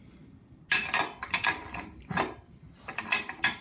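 Steel tools and bench-vise hardware clinking and rattling in several short bursts of metallic clicks and scrapes, the loudest about a second in.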